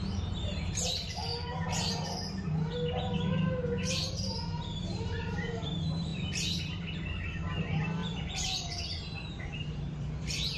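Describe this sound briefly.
Oriental magpie-robin (kacer) singing.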